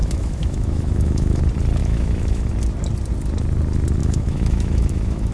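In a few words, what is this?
cat purr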